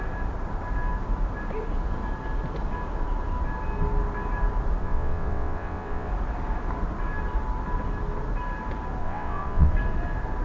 Binaural recording of city atmosphere on first Christmas Day.
Recorded with Soundman OKM on Sony PCM D-100